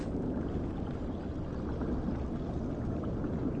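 Underwater ambience: a steady low, watery rush, with a brief brighter swish right at the start.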